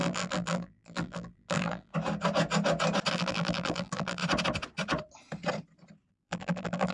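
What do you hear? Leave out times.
Chisel and razor blade scraping old gasket material off a boat engine's exhaust manifold, in runs of rapid rasping strokes with pauses between.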